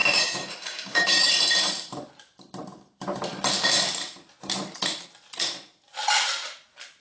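Ice cubes clattering and clinking as they are poured from a stainless steel container into a glass beaker, rattling against metal and glass. It comes in a series of separate bursts, the later ones shorter.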